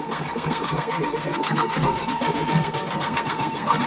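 Husqvarna Viking computerized sewing machine stitching an Omni-Motion decorative stitch: an even, rapid run of needle strokes, about eight a second, over a steady motor whine.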